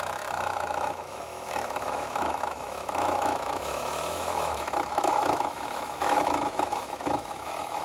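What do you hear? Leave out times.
Power cutting tool working through the sheet-metal body of a Honda Civic, a loud uneven grinding and chattering that swells and dips as it bites.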